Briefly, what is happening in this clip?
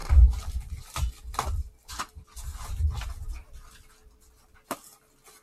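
Plastic shrink-wrap being torn and crinkled off a cardboard Donruss Optic basketball mega box, and the box pulled open.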